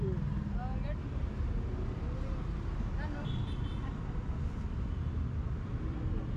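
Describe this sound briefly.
Steady rumble of road traffic passing on the street, with people talking faintly in the background.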